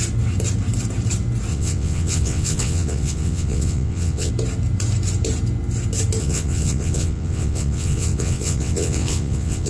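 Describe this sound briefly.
Shaving brush working lather on a bearded face: a faint, continuous bristly scratching and rubbing with many small clicks, as the lather is built up and spread.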